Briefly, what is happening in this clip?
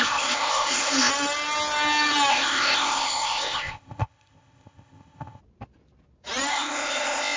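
Wesco oscillating multi-tool carving wood, its whine dipping in pitch again and again as the blade is pressed into the workpiece.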